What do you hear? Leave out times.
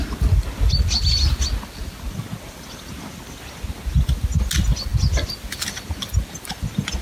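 Horses and cattle eating hay at a feed barrier close by: crisp crunching and rustling of hay, with several bouts of low rumbling noise in the first two-thirds.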